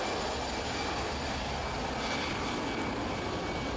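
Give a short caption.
Airbus A320-200 jet engines spooling up to takeoff thrust.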